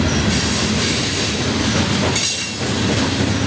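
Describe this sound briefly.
Loaded coal hopper cars rolling slowly past, with steel wheels squealing on the rails and a steady rumble and clatter.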